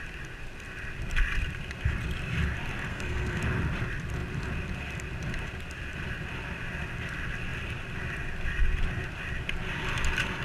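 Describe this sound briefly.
Bicycle riding over asphalt: tyre noise and wind rumbling on the camera microphone.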